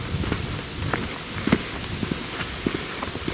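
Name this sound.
footsteps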